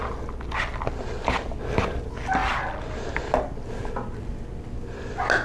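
A metal spoon stirring cooked elbow macaroni in a plastic bowl, giving soft, scattered clicks and scrapes, with a sharper knock near the end.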